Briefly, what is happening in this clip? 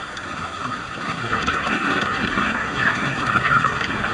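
Scuba divers breathing through regulators underwater.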